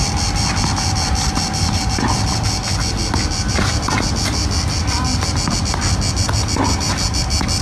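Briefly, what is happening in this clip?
Tennis ball being struck by rackets and bouncing on a clay court.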